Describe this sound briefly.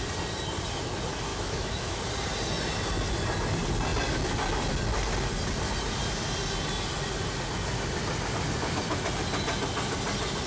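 Empty intermodal well cars of a freight train rolling past, wheels clicking over the rail joints over a steady rumble.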